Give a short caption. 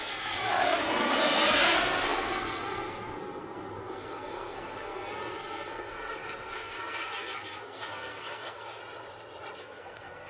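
Turbine engine of a radio-controlled Mirage 2000C scale model jet whining as the jet makes two fly-by passes, the sound swelling and sweeping in pitch with each pass.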